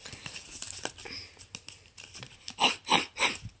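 Handling noise as a cardboard cutout and a plastic toy figure are shuffled against a bedspread: faint scattered rustles and clicks, then three quick loud rustles about three seconds in.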